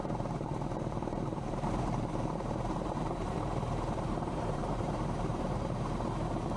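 1973 Cessna 172M's four-cylinder Lycoming piston engine and propeller running steadily at low power while the plane moves on the ground, heard from inside the cabin, with a slight swell about two seconds in.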